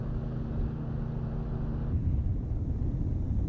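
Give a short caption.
Outboard motor of a bass boat running at speed, with low wind rumble on the microphone.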